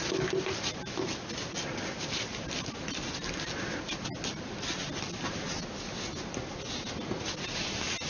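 Gloved hands pressing and smoothing damp modelling concrete into a small plastic mould: faint scraping and rustling, with a few soft knocks in the first second or so.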